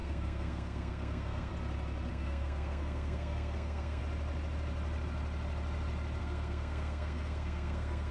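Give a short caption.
UTB 445 tractor's four-cylinder diesel engine running steadily, heard from inside the cab.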